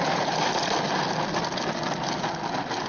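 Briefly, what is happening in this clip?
Hard plastic wheels of a toddler's ride-on toy motorcycle rolling over asphalt.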